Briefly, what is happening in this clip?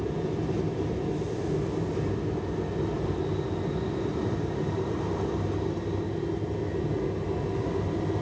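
Cab interior of an X31 Øresundståg electric multiple unit running at speed.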